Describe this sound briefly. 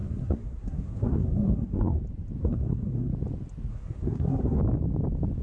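Wind buffeting the microphone in uneven gusts, a loud low rumble that swells and dips, with a few faint high ticks above it.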